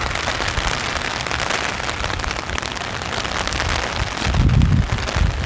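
Rain falling steadily in a dense, fine patter. From about four seconds in, irregular low thumps on the microphone join it.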